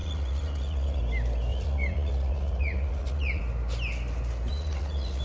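A bird singing: a run of short down-slurred whistles, one or two a second, growing louder through the phrase.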